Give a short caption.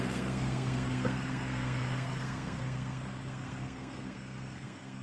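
A steady, engine-like low drone.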